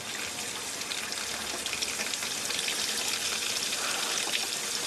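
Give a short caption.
Kitchen faucet running steadily into the sink, a continuous splashing stream of tap water that carries enough gas to be lit.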